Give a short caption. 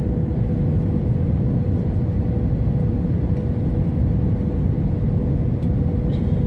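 Cabin noise inside an Airbus A320-family airliner on final approach with flaps extended: a steady low rumble of the jet engines and rushing air, with one constant mid-pitched tone running through it.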